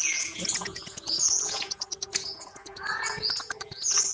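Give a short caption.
Birds chirping.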